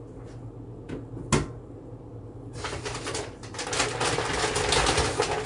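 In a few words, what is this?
paper bag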